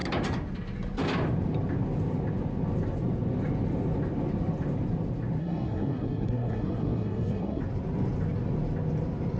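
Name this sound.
truck engine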